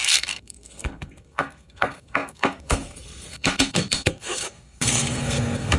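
Ring-pull lid of a Spam can pulled open with a short tearing hiss and a click. Then a run of irregular sharp knocks from a knife chopping canned Spam on a wooden cutting board. Near the end a steady low hum sets in and swells.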